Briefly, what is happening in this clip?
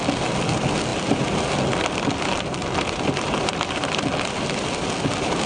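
Heavy rain falling on a car's roof and windshield, heard from inside the car: a steady, dense hiss of many small drop impacts.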